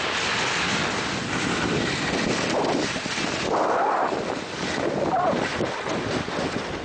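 Wind rushing over the microphone of a moving skier, with skis scraping on snow in louder patches about two and a half and three and a half seconds in.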